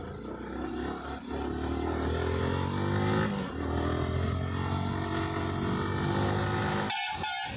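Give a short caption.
Yamaha R15M's single-cylinder engine pulling through the gears in traffic.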